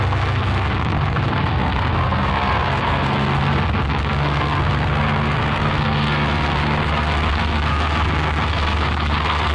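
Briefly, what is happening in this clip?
Antonov An-2 biplane's nine-cylinder radial engine running with its propeller turning.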